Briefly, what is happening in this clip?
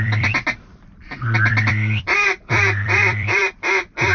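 A duck call blown in a series of quacks: two long drawn notes.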